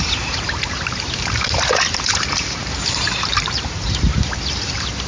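Hands groping through shallow muddy water, making scattered small splashes, squelches and trickles, with a sharper splash a little under two seconds in.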